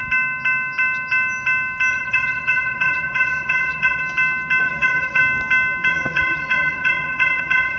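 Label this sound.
crossing bell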